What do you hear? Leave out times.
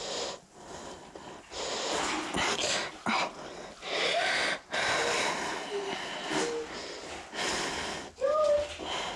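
A person breathing heavily close to the microphone, in irregular breathy bursts.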